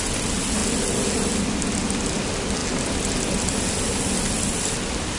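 Steady outdoor background hiss with no distinct event.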